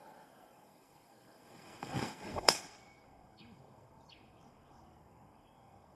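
A golf swing: the whoosh of a 6-iron coming down, then one sharp crack as it strikes the ball about two and a half seconds in.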